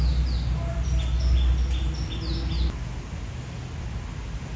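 Birds chirping in quick series of short, high, descending notes, over a low steady rumble that cuts off abruptly about two and a half seconds in.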